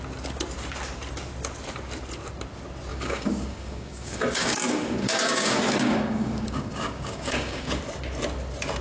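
Small metal clicks and rattles of hand tools and a terminal nut being worked off a wiring terminal, with a denser run of clicks and rubbing around the middle, over a steady low hum.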